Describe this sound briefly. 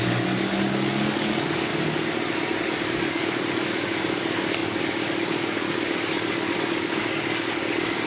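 OO gauge model diesel locomotive running round its track, a faint steady motor hum.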